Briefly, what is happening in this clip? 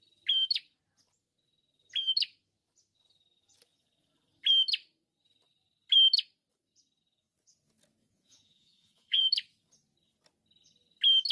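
Caged prenjak, a small rufous-headed songbird, calling.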